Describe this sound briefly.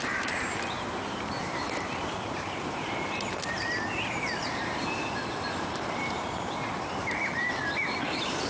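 Outdoor ambience of birds chirping and calling now and then over a steady background hiss.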